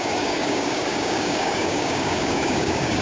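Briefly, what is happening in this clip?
Surf breaking and washing up the beach: a steady rush of white water, slowly building.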